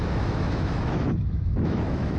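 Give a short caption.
Motorcycle riding at road speed: steady heavy wind noise on the rider's microphone over engine and road rumble.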